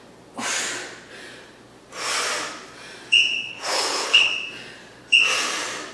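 A woman breathing hard while exercising: sharp, forceful exhales about every second or two, a few with a short whistle-like tone.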